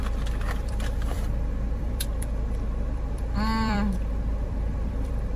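Steady low rumble inside a car's cabin, with a few faint clicks and crinkles as a small ketchup packet is torn open with the teeth. A brief hummed 'mmm' from the eater a little past halfway.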